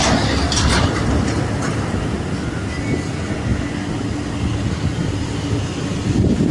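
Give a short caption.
Bus engine and road rumble heard inside the cabin of a KSRTC bus on a winding ghat road.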